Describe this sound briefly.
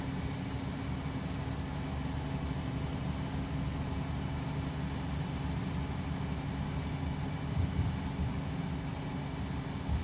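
Scania K340EB coach with Irizar PB body under way, heard from inside the passenger cabin: a steady engine drone with road rumble.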